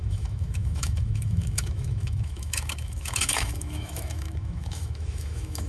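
Electrical wires being pulled out through the metal conduit fitting on the back of a pool pump motor: scattered small metallic clicks and rattles, the loudest cluster a little past halfway. A steady low rumble runs underneath.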